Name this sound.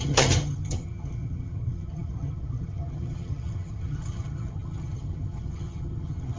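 automatic door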